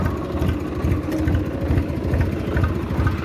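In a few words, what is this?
tractor engine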